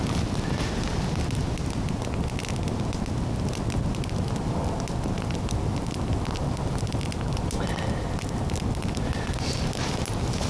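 Small campfire of twigs and sticks burning with a steady crackle and frequent sharp pops, a few of them much louder than the rest.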